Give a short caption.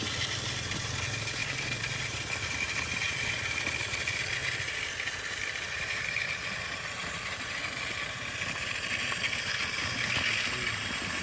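A scale RC Hitachi Zaxis 360H excavator running and crawling along on its tracks.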